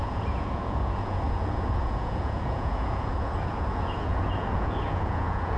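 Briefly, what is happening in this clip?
Steady low outdoor rumble and hiss.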